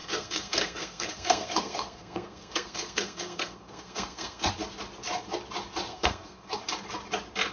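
Back of a knife scraping the scales off a whole sea bass: a fast, continuous run of short, scratchy clicks, several strokes a second, with a couple of duller knocks midway.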